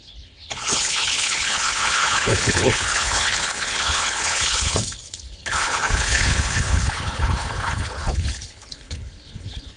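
Water running from a stone wall fountain's brass tap onto hands being washed, in two runs: the first starts about a second in and lasts some four seconds, the second follows a short break and lasts about three seconds.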